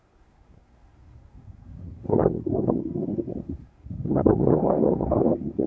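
Wind blowing on the microphone in two gusts: the first about two seconds in, and a louder one from about three and a half seconds in, after a quiet start.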